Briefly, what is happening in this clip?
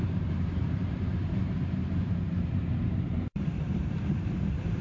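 Rat rod pickup trucks driving slowly past one after another, engines running with a deep low note.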